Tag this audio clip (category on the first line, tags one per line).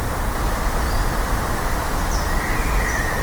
Soundscapes > Nature
alice-holt-forest
field-recording
nature
phenological-recording
raspberry-pi
soundscape